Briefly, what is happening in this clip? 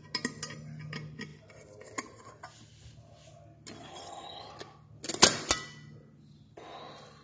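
Metal ceiling-fan parts, the chrome housing and its mounting bracket, clinking and knocking as they are worked apart by hand.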